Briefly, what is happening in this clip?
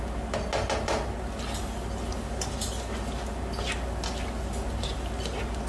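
Plastic slotted spoon stirring onion, garlic, ginger and tomato through oil and butter in a nonstick pan, with light scattered scraping taps.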